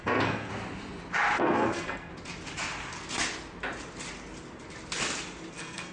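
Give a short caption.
Knocks and clunks of metal gas-lift struts being handled and fitted to a storage bed's lift hinge, with a few loud knocks and smaller clicks between them.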